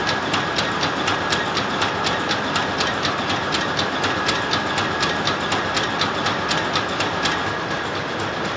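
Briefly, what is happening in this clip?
Ship's two-stroke main diesel engine running, heard in the engine room as a steady mechanical din with a fast, even clicking and a steady high whine.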